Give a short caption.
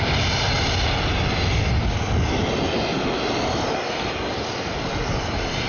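Jet engines of a Boeing 737-300, CFM56-3 turbofans, running loudly and steadily, with a broad rushing noise whose higher tones shift slowly.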